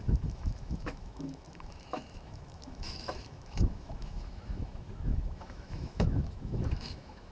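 Wind buffeting the microphone in uneven gusts, with water slapping against the boat's hull and scattered sharp little knocks and clicks.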